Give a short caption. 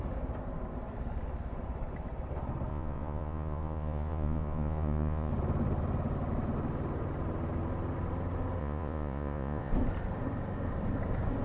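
Honda CB500F's parallel-twin engine running steadily at cruising speed, heard from the rider's seat over wind and road noise, with a brief louder thump late on.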